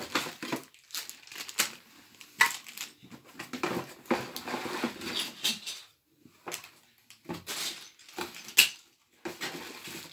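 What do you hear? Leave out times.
A Playmobil City Life cardboard box being opened and emptied by hand: irregular bouts of crinkling and rustling from cardboard and plastic parts bags, with a few sharper clicks of plastic pieces.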